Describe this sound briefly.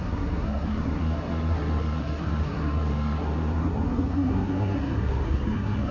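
BMW R 1250 GS boxer-twin engine accelerating through the gears, its pitch rising under throttle and dropping back at each upshift, several times over, with steady wind rush.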